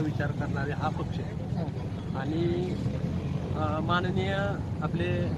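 A man's voice speaking into a handheld microphone in short phrases with brief pauses, over a steady low background rumble.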